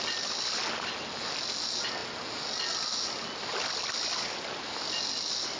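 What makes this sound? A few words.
insects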